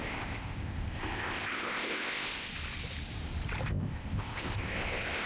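Small sea waves lapping and washing at the shoreline, one wash swelling louder about one and a half seconds in, with wind rumbling on the microphone.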